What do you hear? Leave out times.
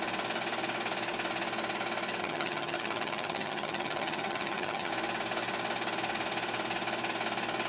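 8mm film projector running steadily: an even motor hum with a fast, regular clatter from the film-advance mechanism.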